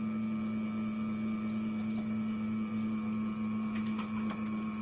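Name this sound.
CNC router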